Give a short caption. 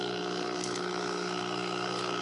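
1959 Westinghouse H673T5 five-tube AC/DC table radio putting out a steady, extremely loud 60 Hz hum through its speakers with the volume all the way down. This is the sign of failed ripple filter capacitors letting the rectified supply from the 35W4 rectifier tube swing up and down in voltage.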